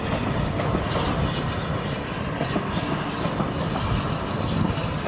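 The Flying Scotsman, an LNER A3 Pacific steam locomotive, hauls a passenger train past with a steady, continuous train noise and frequent small clicks from the wheels and track.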